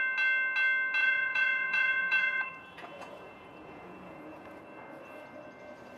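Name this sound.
crossing bell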